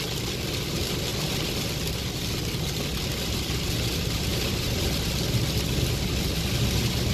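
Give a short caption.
Heavy rain drumming on a car's roof and windshield, heard from inside the cabin over the low rumble of the car's engine and tyres on the wet road.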